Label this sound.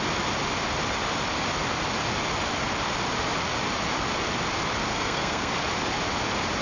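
static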